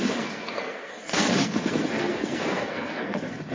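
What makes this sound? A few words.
recoilless rifle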